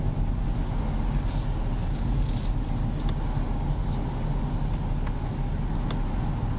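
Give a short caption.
Inside the cabin of a 2021 Kia Carnival minivan on the move at low speed: a steady low engine and road rumble.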